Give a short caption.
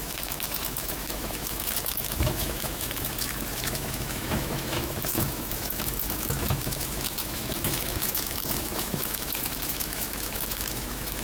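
Pet rats chewing dried mealworms: a steady run of small, quick crunching clicks and crackles, with a few louder snaps here and there.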